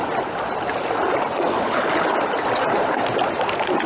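Seawater lapping and sloshing at the shore in a steady wash, with a couple of small clicks.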